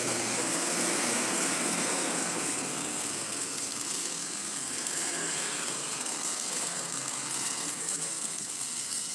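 Electric arc welding on steel: the arc crackles and hisses steadily while a bead is laid, with a few sharp pops in the last few seconds.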